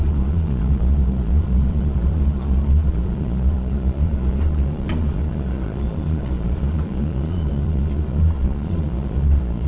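Cabin noise of an Embraer E195 taxiing: its GE CF34-10E turbofans at idle give a steady low drone over an uneven rumble from the wheels rolling on the taxiway.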